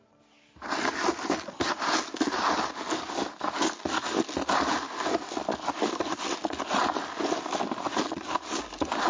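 Hands mixing carp groundbait in a bucket: pellets and small boilies wetted with liquid attractant, stirred and turned over as a dense, irregular run of small clicks and rustling that starts about a second in.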